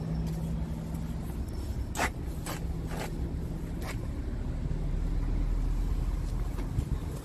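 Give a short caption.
Scania R tractor unit's diesel engine idling steadily.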